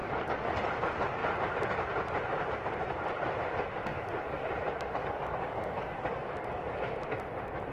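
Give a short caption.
Steam-hauled train running past, its carriage wheels clattering over the rail joints, the sound gradually fading as it draws away.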